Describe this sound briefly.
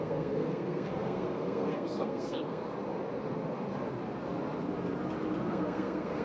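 Several 410 sprint car V8 engines running at low revs as the field circles the dirt oval under caution. Their overlapping notes waver up and down.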